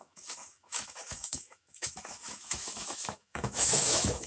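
Cardboard boxes being handled: irregular rustling and scraping as an inner box is worked loose and lifted out of a larger shipping carton, with the loudest scrape about four seconds in as the box slides out.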